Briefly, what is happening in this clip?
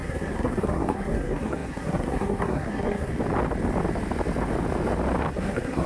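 Wind rushing and buffeting on the microphone over a low vehicle rumble while moving along a road.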